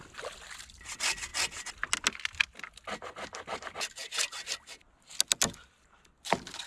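Dry driftwood logs being handled and worked: a run of quick rasping wood-on-wood strokes, with a few sharp knocks near the end.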